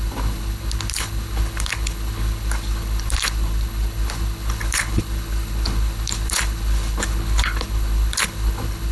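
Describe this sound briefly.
Scattered sharp clicks and taps of hands handling slime-craft items.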